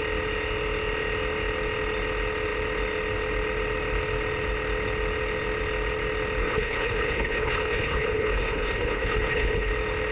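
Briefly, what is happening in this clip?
Air-conditioner inverter compressor driven by a Daikin inverter PCB under test on the bench, giving a steady high-pitched electrical whine of several held pitches that does not change.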